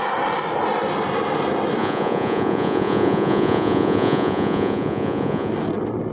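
RAF Eurofighter Typhoon's twin EJ200 turbofans running in afterburner on a display pass. It is a loud jet noise that builds to a peak about halfway through, then fades, its high end dropping away near the end as the jet pulls away.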